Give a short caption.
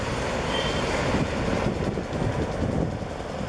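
Freight train of BOBR bogie hopper wagons rolling across a concrete river bridge, heard as a steady rolling noise from its last wagons.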